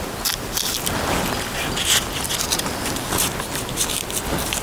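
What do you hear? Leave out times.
Birch bark being pried up with a knife and slowly peeled off the trunk: faint scraping with a few small sharp cracks and clicks.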